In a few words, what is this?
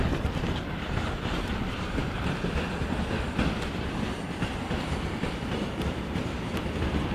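freight train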